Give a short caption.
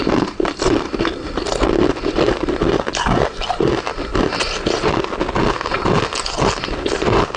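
Close-up crunching and chewing of frozen ice rings: dense, rapid crackling crunches as the ice is bitten and ground between the teeth, with a couple of short pauses.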